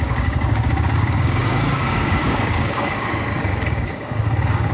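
Yamaha motorcycle engine running at low speed with a steady pulsing low rumble, easing off briefly about four seconds in.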